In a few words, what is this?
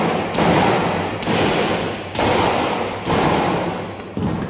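glass pane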